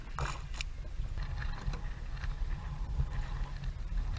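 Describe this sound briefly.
Steady low rumble of wind on the microphone and water moving against a fishing boat's hull.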